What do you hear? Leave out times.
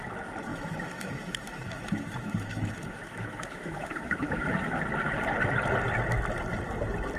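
Scuba diver breathing through a regulator underwater, in a slow cycle of breaths: a brief hiss on each inhale and a gurgling rush of exhaust bubbles on each exhale.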